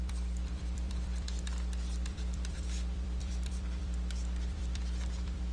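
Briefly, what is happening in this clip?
Steady low electrical hum, with faint scattered ticks and clicks over it.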